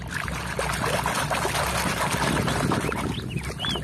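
Water sloshing and splashing as a hand swishes a muddy plastic toy wheel loader back and forth in shallow water, washing the mud off it.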